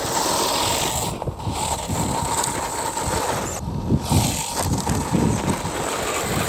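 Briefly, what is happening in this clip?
Dual-motor 1/10-scale RC mud truck (an Axial SCX10-based build with a steel drivetrain) driving over frosty gravel: a steady electric motor and gear whine with the big tyres crunching over stones.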